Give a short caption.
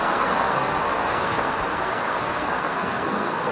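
Sea surf washing over and against shore rocks, a steady rushing wash with some wind on the microphone.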